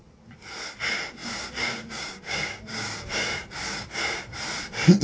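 A man breathing heavily through his nose after shouting, in even strokes about two a second, with a short low vocal sound near the end.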